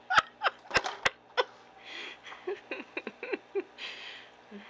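A quick run of five sharp clicks or smacks in the first second and a half, followed by softer short sounds and two breathy swells.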